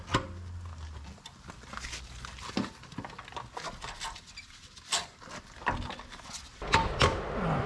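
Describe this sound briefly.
Scattered clicks and knocks of metal on metal as a new front CV axle is handled and worked into the hub and suspension.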